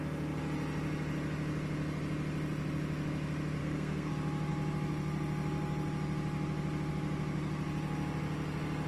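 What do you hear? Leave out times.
Steady drone of running ship's engine-room machinery: a low hum with a faint, rapid pulsing tone above it.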